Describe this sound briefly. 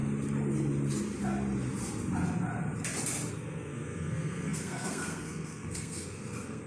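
Street sound on a phone recording: a motorcycle engine running, with a few sharp cracks, the gunshots fired from the motorcycle at a parked vehicle. Voices are heard faintly in the background.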